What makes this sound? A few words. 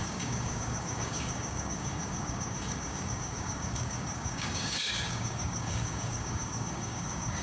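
room tone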